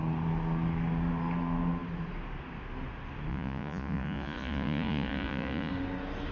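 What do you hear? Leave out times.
City road traffic with a heavy vehicle's engine running at a steady pitch.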